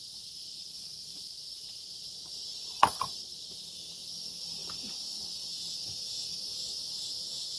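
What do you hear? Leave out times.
A steady high-pitched insect chorus, crickets by the sound.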